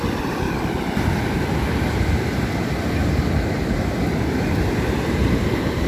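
Ocean surf breaking and washing on a sandy beach, a steady wash of noise, with wind rumbling on the microphone.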